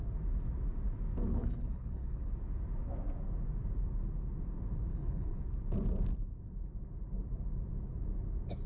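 Car being driven, with a steady low rumble of engine and road noise. A few short knocks break through it, the loudest about five and a half seconds in.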